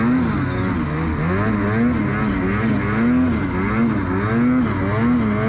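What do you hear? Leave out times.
Ski-Doo 850 two-stroke snowmobile engine running under throttle.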